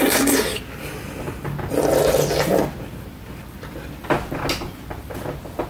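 Close-miked bites into crisp, juicy watermelon: two crunchy, wet bursts, one at the start and one about one and a half seconds in, followed by a few faint clicks.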